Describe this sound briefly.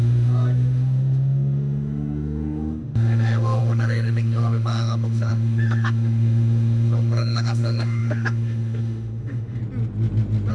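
Honda Civic engine with a loud aftermarket Cherry Bomb–type muffler, heard inside the cabin.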